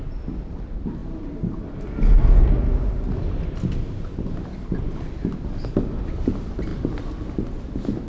berlin, john-f.-kennedy-platz: townhall - the city, the country & me: townhall, citizen centre
ambience of the hall in front of the citizen centre
the city, the country & me: october 29, 2014
Berlin, Germany, 29 October 2014, ~10:00